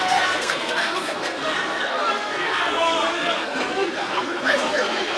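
A man speaking through a microphone, with many voices of a crowd chattering over and around him.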